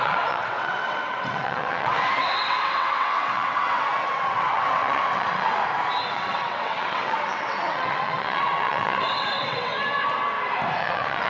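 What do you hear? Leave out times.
Volleyball being played in a large indoor sports hall: the ball being served, passed and hit, with players calling out and cheering and a steady din of many voices around the hall.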